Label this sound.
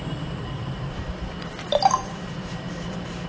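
hum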